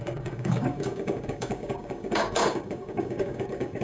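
Light clicks and taps of a plastic idli mold being handled on a stone counter, with one brief louder clatter about two and a half seconds in.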